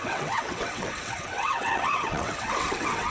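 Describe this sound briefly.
Water slapping and sloshing against the hull of a small fiberglass boat.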